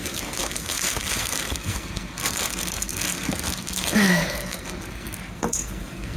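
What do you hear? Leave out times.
Packaging crinkling and tearing as a present is unwrapped, with a few sharp clicks.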